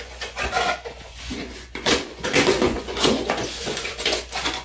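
Cardboard packaging rustling and scraping, with scattered knocks that are loudest about two and a half seconds in, as an enamelled cast-iron Dutch oven lid in its cardboard insert is lifted out of its box.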